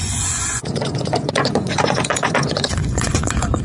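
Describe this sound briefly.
Powder poured into a ceramic bowl of water with a soft hiss.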